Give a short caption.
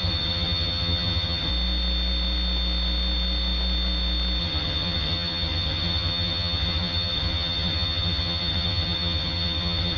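Steady electrical hum with a constant high-pitched whine, unchanging throughout, with no voices or other events.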